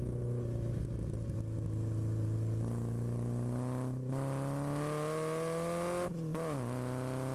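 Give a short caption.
1959 Triumph TR3A's four-cylinder engine heard from the open cockpit, driven hard on a sprint run. The revs climb, hold and drop several times as the car accelerates, lifts off and changes gear.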